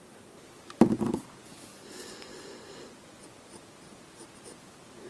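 Graphite pencil scratching on drawing paper in short strokes, with a brief, loud clatter about half a second in as something is knocked or set down on the desk.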